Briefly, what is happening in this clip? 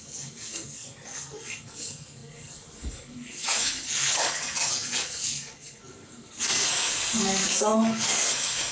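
Hand-cleaning in a bathtub.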